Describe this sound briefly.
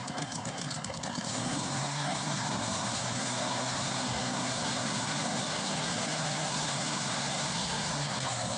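Supermarine Spitfire's Rolls-Royce Merlin V12 engine running on the ground.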